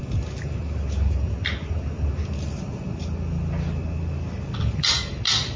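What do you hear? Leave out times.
A small kitchen knife cutting through firm fruit flesh: a few short crisp snicks.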